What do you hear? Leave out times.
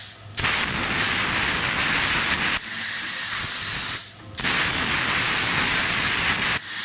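CNC plasma cutting torch cutting round holes in steel plate.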